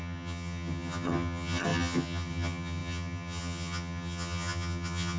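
Door of a Jaguar F-Type being opened: a few sharp clicks and knocks from the handle and latch, the loudest about one and a half seconds in. A faint steady low hum follows near the end.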